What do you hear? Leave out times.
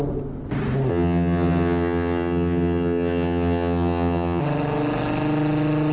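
Turbocharged 3.0-litre VR6 engine of a Golf 4 R32 running on a chassis dyno. The revs go up and down in a few short blips.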